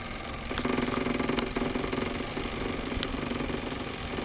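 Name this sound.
machine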